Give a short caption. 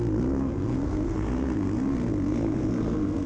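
Motocross bike engine heard up close from the bike itself, revving hard and easing off over and over as it rides a sand track, its pitch rising and falling with each burst of throttle.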